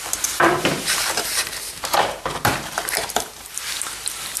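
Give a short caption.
Clicks and knocks of small metal parts as a scooter carburettor is handled.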